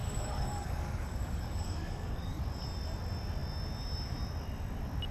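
Wind buffeting the camera microphone as a steady low rumble, with the faint, thin high whine of a radio-controlled aerobatic plane's motor and propeller passing overhead.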